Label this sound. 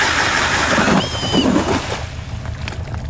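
ice auger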